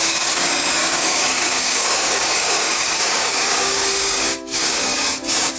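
Aerosol can of hairspray spraying over a pastel painting as a fixative: one long continuous hiss of about four and a half seconds, then a few short bursts near the end.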